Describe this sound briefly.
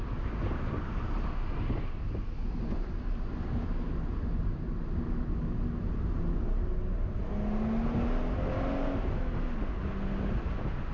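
BMW M140i's turbocharged 3.0-litre straight-six pulling hard, with heavy road and tyre noise heard inside the cabin.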